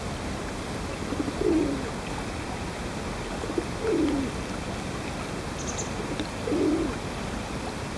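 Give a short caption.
A dove cooing.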